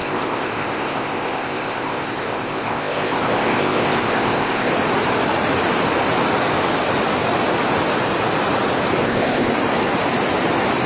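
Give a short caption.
Swollen river in flood rushing past.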